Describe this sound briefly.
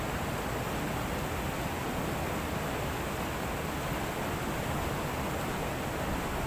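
Steady rushing of a shallow stream running over rocks, an even hiss-like wash that stays level throughout.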